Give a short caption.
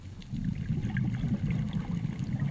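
Scuba diver breathing through a regulator, heard underwater.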